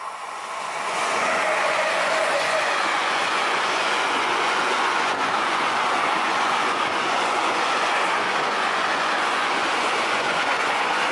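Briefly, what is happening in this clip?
Freight train hauled by two Vectron electric locomotives passing close at speed.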